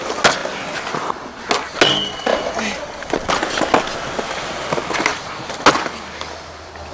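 Skateboard on concrete: wheels rolling with a series of sharp clacks as the board is popped and lands tricks, seven or so spread through the clip, with the rolling fading out near the end.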